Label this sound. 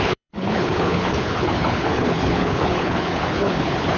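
background noise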